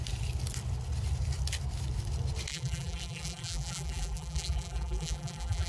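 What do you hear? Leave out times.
Dry twigs and tinder crunched, snapped and crumpled by hand while tinder is readied for a campfire: a run of light cracks and crackles.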